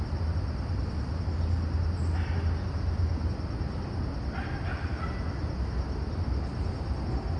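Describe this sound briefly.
Steady low outdoor rumble.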